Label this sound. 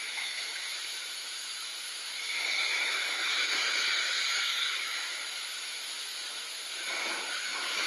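sea surf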